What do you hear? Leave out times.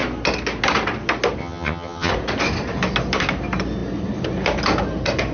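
Air hockey in play: the plastic puck clacking against the mallets and the table's rails in quick, irregular hits, over a steady low hum.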